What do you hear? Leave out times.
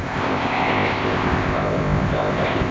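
Steady engine and road noise of a car driving along a town street, heard from inside, with a dense low rumble throughout.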